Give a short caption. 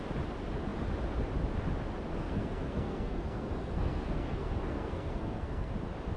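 Surf washing onto a sandy beach, heard as a steady rush, with wind noise on the microphone.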